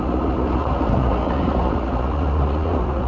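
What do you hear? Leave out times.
Four-wheel drive moving slowly over a rocky dirt track.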